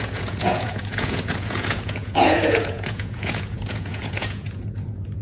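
Crinkling plastic bag of cookie mix being handled and cut open with scissors, loudest about two seconds in and dying down near the end.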